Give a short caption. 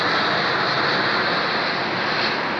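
Airbus A330-300 airliner's twin jet engines at approach power as it passes low overhead on landing approach.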